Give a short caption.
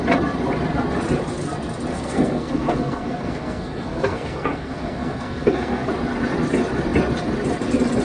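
Narrow-gauge train running along the track, heard from aboard: a steady rumble of wheels on rail with scattered faint clicks.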